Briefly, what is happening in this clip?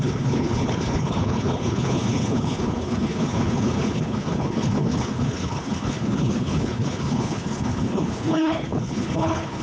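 Diesel railcar train running along the track with a steady rumble and wheel clatter, heard from an open side door of the moving train.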